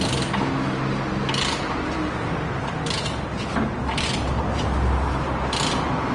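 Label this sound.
ratchet wrench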